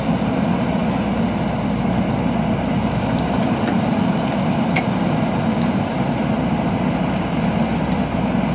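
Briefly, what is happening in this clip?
JCB backhoe loader's diesel engine running steadily under hydraulic load as the backhoe arm digs and lifts soil.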